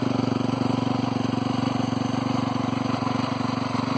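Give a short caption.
Honda CRF450R's single-cylinder four-stroke engine idling steadily on the stand.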